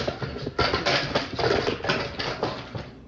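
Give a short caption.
Plastic parts of a Hot Wheels playset being handled and fitted together.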